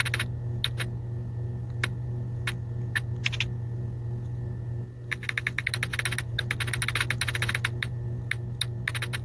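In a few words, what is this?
keyboard typing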